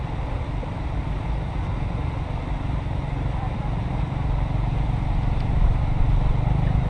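A motorcycle engine running as it rides past, a steady low drone that grows louder near the end.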